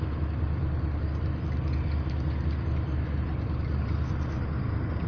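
Steady low engine rumble, with a few faint ticks about four seconds in.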